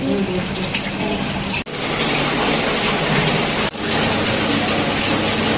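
Steady rain falling on stone paving and steps, with water running off. The sound breaks off abruptly a few times for an instant and resumes.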